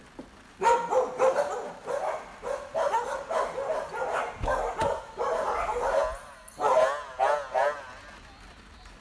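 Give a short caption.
A dog whining and yipping.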